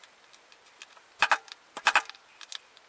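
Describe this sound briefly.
Rubber mallet tapping walnut bow-tie keys home into glued recesses in a wooden slab.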